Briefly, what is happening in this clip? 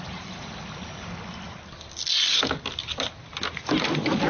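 Shallow river water trickling steadily over a stony bed.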